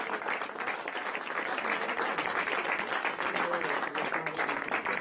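A roomful of people applauding, with many hands clapping steadily.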